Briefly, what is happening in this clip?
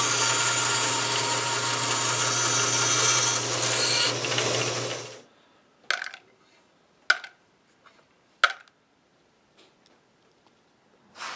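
A drill press cutting into a wooden board with its motor humming.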